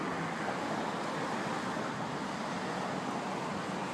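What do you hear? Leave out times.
Steady downtown city background noise, a continuous traffic-like rumble and hiss with no distinct events.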